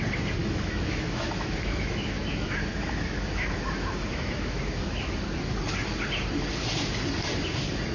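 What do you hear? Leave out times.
Small birds chirping.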